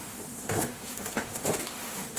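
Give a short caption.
Cardboard box being handled and cut open.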